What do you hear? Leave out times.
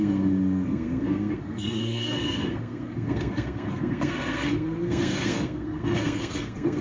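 Motorcycle engine heard from the rider's helmet camera, its pitch rising and falling several times as the rider speeds up and eases off, over a steady rush of road noise.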